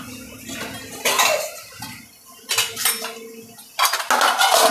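Metal spoon clinking and knocking against stainless steel bowls and containers while spices and salt are handled. There are a few separate clinks with a brief metallic ring, and a quicker run of clatter near the end.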